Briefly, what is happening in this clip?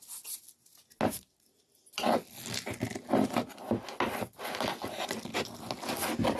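A ring-pull tin of wet dog food being opened and emptied with a metal spoon.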